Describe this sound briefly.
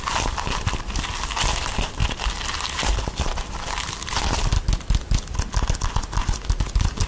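Plastic foliage of artificial potted plants rubbed and crinkled close to the microphone.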